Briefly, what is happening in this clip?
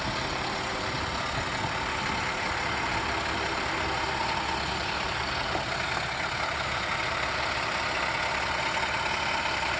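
Bucket truck's International DT466 turbo diesel running, with a steady high whine over a deep rumble.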